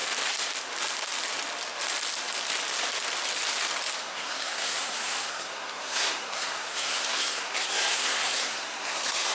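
Grey plastic poly mailer bag crinkling and crackling as it is shaken, handled and pulled open, with irregular sharp crackles throughout.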